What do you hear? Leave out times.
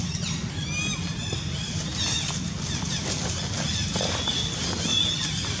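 Outdoor background of many small birds chirping, with quick repeated high chirps and sweeps, over a steady low rumble.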